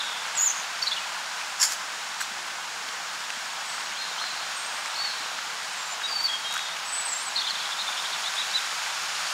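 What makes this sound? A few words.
wind and birds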